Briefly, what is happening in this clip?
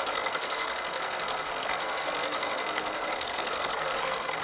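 Single-cylinder model steam engine running on test, with a fast, even chuffing beat over a steady hiss of steam.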